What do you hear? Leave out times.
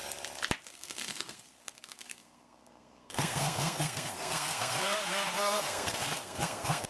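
Two-stroke chainsaw felling a dead tree.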